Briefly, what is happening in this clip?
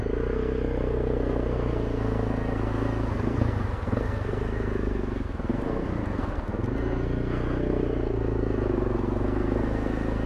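Honda CRF250 Rally's single-cylinder engine running as the bike is ridden through deep floodwater, its revs rising and falling repeatedly with the throttle.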